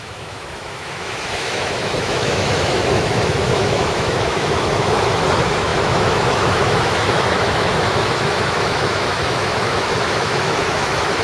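Ocean surf breaking on a sandy beach: a steady wash of noise that swells in over the first couple of seconds and then holds.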